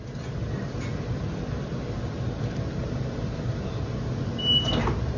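Steady low rumble inside an electric passenger train carriage standing at a platform, fading in at the start. Short high door beeps sound about four and a half seconds in and again near the end as the sliding doors begin to open.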